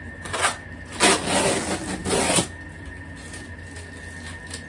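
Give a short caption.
Cardboard vacuum box being opened by hand.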